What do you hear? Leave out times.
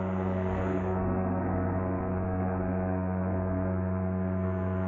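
Paramotor engine and propeller running at a steady cruise setting in flight, a constant low drone that holds one pitch.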